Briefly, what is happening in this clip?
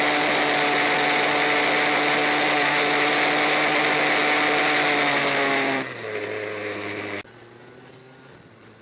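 Go-kart engine heard on board, its note rising and falling as the kart works through the corners.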